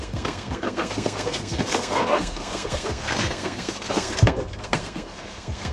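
Polystyrene packing pieces and plastic wrapping rustling and creaking as a sewing machine is unpacked from its box, with a few sharp knocks.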